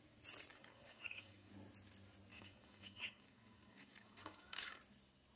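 A knife blade sawing through a Philodendron White Wizard stem: a series of short, crisp scrapes, the loudest about four and a half seconds in.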